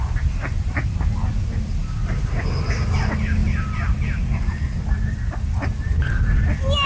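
Mallard ducks calling softly over a steady low background rumble. A toddler gives a short high-pitched squeal near the end.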